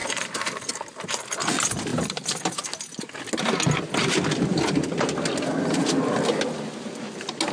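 Light metal jangling with rustling and many sharp clicks and knocks, the handling noise of a scramble out of a car.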